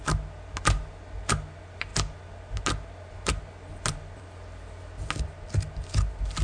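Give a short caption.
Fingers pressing, folding and poking slime, giving sharp sticky pops and clicks.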